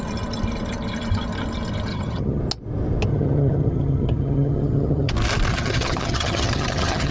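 Water pouring and running while being filled and filtered for boiling. A sharp click comes about two and a half seconds in, and the water noise grows louder from just past halfway before cutting off suddenly near the end.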